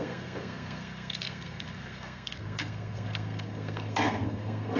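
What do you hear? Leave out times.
Scattered small clicks and knocks of metal parts being handled and fitted as a drive-by-wire throttle body is put back together.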